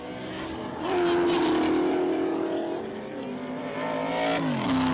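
Race cars, a Ford Capri and a Ford Mustang, passing at speed with their engines running hard. The engine note gets loud about a second in and drops sharply in pitch near the end as a car goes by.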